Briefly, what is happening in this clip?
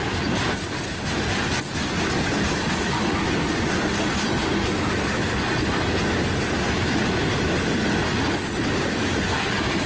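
Freight train hopper cars rolling past close by: a steady, loud rumble of steel wheels on rail, with a clack now and then as wheels cross rail joints.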